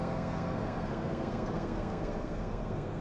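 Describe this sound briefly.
Heavy farm-machinery engine running steadily, a continuous even drone.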